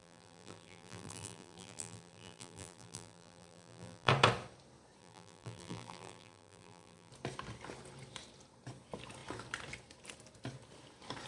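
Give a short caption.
Ladle stirring a pot of simmering coconut-milk curry with banana slices: irregular knocks and scrapes of the utensil against the pot over a bubbling simmer.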